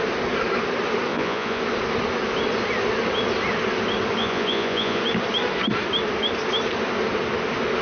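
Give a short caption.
Honeybees buzzing steadily around an opened hive as its comb frames are lifted out.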